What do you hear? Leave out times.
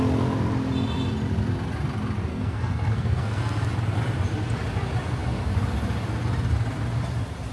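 Motorised tricycle ride heard from inside the sidecar: the motor runs steadily with road noise.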